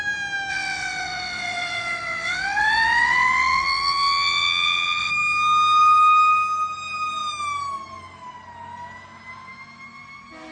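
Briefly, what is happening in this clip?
Fire engine siren wailing.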